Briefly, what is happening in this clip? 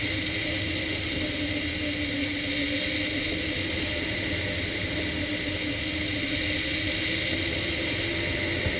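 Steady rush of air past a hang glider in flight.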